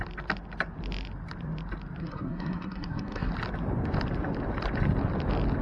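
Wind buffeting the microphone of a bicycle-mounted camera, growing louder as the bike picks up speed, with frequent irregular clicks and rattles as the bike and camera mount jolt over rough pavement.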